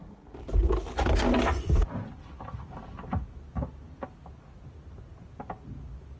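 Paper rustling as a page of a test booklet is turned and pressed flat, lasting about a second and a half, followed by a few light taps and scratches of a pen on the paper.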